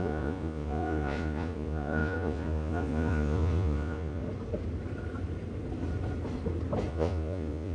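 Passenger train carriage running over the rails, heard from an open window: a steady low rumble with irregular wheel clicks over rail joints.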